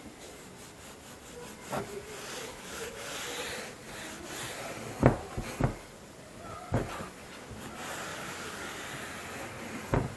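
Cloth rag rubbing along a curved steel sanggot blade, with five sharp knocks as the blade is shifted against the tile floor. The loudest two knocks come close together about halfway through.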